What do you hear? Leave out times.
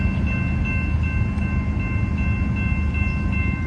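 Grade-crossing warning bell ringing steadily and rapidly over a continuous low rumble.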